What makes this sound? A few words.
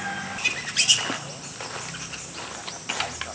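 rooster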